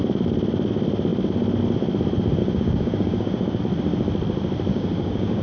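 American Signal T-135 warning siren winding down at the end of its test: a low, rapidly pulsing tone that fades steadily.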